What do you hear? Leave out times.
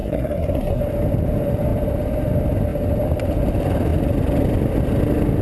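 Dual-sport motorcycle engine pulling away.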